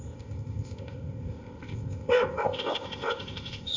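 A dog barking in a quick run of short barks, starting about two seconds in, with one more bark near the end.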